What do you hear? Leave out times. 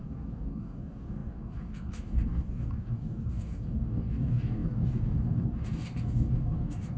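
Inside an electric commuter train running between stations: a steady low rumble of wheels on track that swells and eases, with scattered clicks and a faint steady high whine.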